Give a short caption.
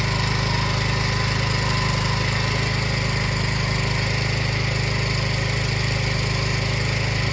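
An engine running steadily at idle, with no change in speed.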